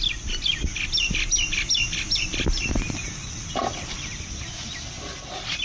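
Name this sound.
birds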